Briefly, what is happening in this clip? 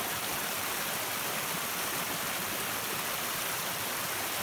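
A shallow stream running over stones, a steady rushing and babbling of water.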